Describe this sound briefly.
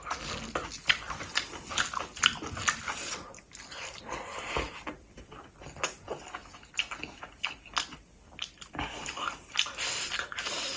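Close-up eating sounds of a person chewing and biting chicken and rice in gravy: wet mouth noises made of many sharp, irregular clicks.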